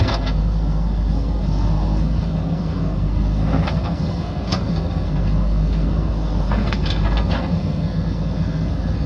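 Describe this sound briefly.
JCB backhoe loader's diesel engine running steadily under load while the backhoe digs, with short sharp knocks now and then as the bucket and arm work the rocky soil.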